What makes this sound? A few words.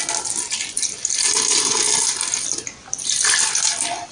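pouring liquid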